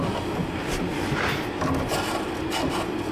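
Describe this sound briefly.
Irregular plastic clicks and rustling as an engine-bay wiring harness and its plastic connector are handled, over a steady low hum.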